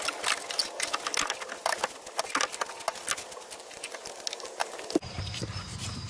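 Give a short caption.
Hands and tools working a coolant hose and its retaining clip into place in a truck's engine bay: scattered clicks, light knocks and scrapes of plastic and metal.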